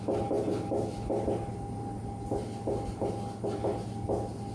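Marker pen writing on a whiteboard: a run of short squeaky strokes, close together for the first couple of seconds, then more spaced out, over a steady low hum.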